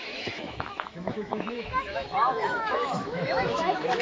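Indistinct chatter of several people talking, with a few sharp clicks in the first second and a half.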